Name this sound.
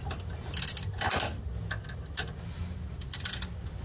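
ratchet wrench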